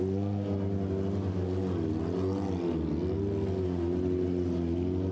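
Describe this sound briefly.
Stunt sport motorcycle engine running, its revs rising and falling again and again under the rider's throttle.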